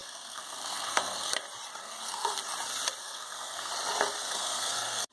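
Chopped tomatoes and onions sizzling in hot oil in a pot while a spoon stirs them, with a few light clicks of the spoon against the pot. The sizzle cuts off suddenly near the end.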